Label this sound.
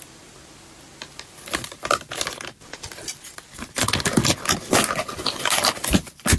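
plastic bag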